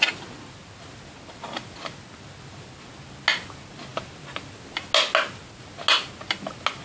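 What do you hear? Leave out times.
Sharp little plastic clicks and taps, irregularly spaced, as small handles are pressed into the doors of a Playmobil toy wardrobe and the plastic piece is handled.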